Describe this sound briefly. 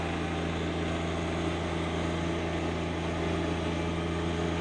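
John Deere 1025R compact tractor's three-cylinder diesel engine running steadily under load as it tows a heavy pickup truck up a slope on a tow strap, not straining.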